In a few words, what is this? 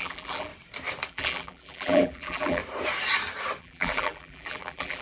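spatula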